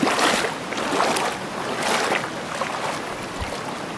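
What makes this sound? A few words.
river water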